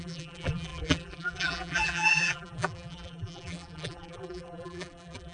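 A rooster crows once, about one and a half seconds in, lasting under a second. A few sharp knocks of a cleaver on a wooden chopping board are scattered around it.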